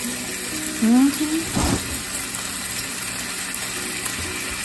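Bacon and potatoes sizzling steadily in hot oil on the stovetop. A short rising hum of a voice comes about a second in, and a single knock just before two seconds.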